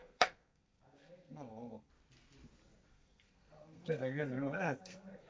Stari Grad, old crafts - the oldest shoemaker in town
Mice Cesareo in his workshop, demonstrating his tools
Croatia, 28 August